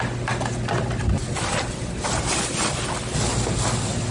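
Pen-shell clams and a plastic basket being handled on a scale: a few sharp clacks of shell in the first second and a half, then a longer stretch of rattling and rustling.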